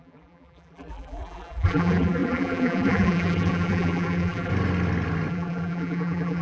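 Bugatti Chiron's quad-turbocharged W16 engine starting: under a second of starter cranking, then the engine catches with a loud flare about one and a half seconds in. It settles to a steady high idle that drops slightly in pitch.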